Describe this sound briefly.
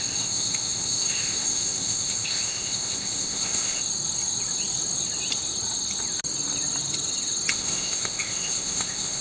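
Steady, high-pitched insect chorus that does not let up, with scattered light clicks of chopsticks against a bowl.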